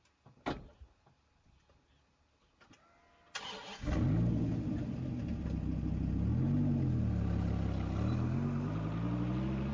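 Dodge Viper V10 starting after a short crank about three and a half seconds in, then idling with one quick blip of the throttle before rising steadily in pitch as the car pulls away. A sharp thump and a few lighter clicks come before the start.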